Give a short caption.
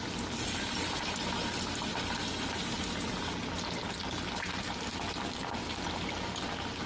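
Pieces of marinated pomfret shallow-frying in hot oil in a small pan: a steady sizzle with scattered pops and crackles.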